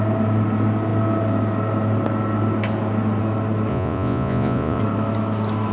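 A steady low mechanical hum, with a few faint ticks and clicks in the second half.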